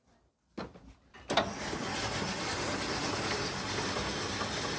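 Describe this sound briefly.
Old cast-iron ice-shaving machine shaving a block of ice into a bowl.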